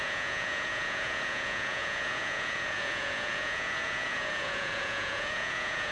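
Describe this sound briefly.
Homemade quadrotor's electric motors and propellers starting up abruptly and running hard for take-off and climb.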